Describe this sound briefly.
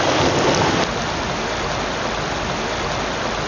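Steady rushing noise of hot-spring water flowing and bubbling, mixed with wind on the microphone.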